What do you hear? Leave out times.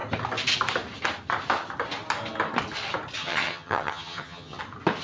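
Table tennis rally: the ball clicking sharply off the bats and the table in a quick run of hits.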